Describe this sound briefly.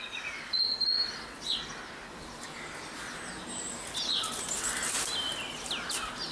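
Vintage Setra .22 pump-up pneumatic air rifle being pumped up.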